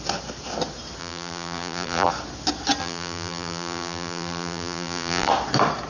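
Chef's knife slicing through strawberries and knocking down onto a plastic cutting board: a handful of separate cuts with pauses between them, the loudest two knocks close together near the end.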